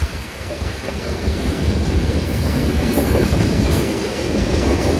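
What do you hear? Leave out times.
Freight train passing.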